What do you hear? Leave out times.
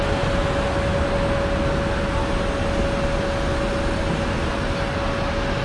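Steady, loud machine rush with a constant whine, of the kind made by ground equipment or the auxiliary power unit at a parked airliner. It holds level throughout.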